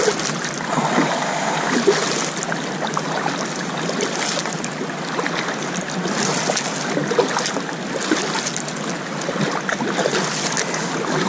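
Kayak paddling on a slightly choppy sea: paddle blades dipping and splashing, water washing along the plastic hull, a few light knocks, and some wind on the microphone.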